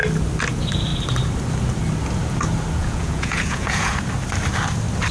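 Fire of kerosene-soaked sand and ash burning with a steady low rumble and scattered crackles and clicks. In the second half a stick scrapes and stirs through the burning sand.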